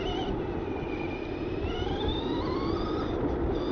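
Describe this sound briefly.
Electric motor and drivetrain of an RC short course truck whining, the pitch rising and falling again and again with the throttle, over a loud steady rumble of small tyres on rough pavement.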